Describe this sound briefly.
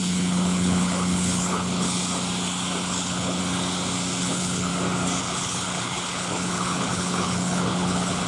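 Gresley A4 three-cylinder steam locomotive pulling a train away, with loud steam hiss over a steady low drone.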